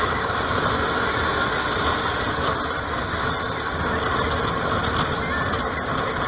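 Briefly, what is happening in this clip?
Bumoto Regnum maxi-scooter running steadily on the move in traffic, its engine under a continuous rush of wind on the microphone.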